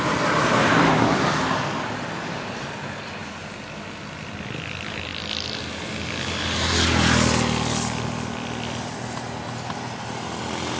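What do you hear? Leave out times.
Road traffic.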